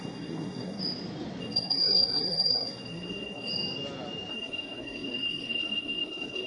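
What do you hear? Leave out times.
Passenger coaches of a long express rolling slowly past as the train brakes to a halt, the rumble fading. High-pitched squeals come from the braking wheels.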